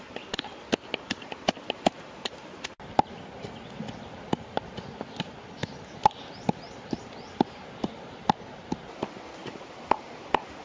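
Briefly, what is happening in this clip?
Stone pestle pounding in a clay mortar, a quick run of sharp knocks crushing garlic and chillies, over the steady rush of a stream.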